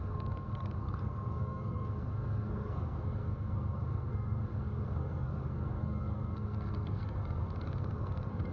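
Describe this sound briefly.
Ferry's engines heard inside the passenger cabin as a steady low drone with a constant hum on top.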